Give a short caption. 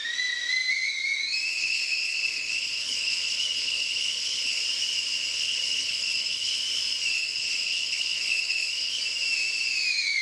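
Stovetop whistling kettle whistling at the boil.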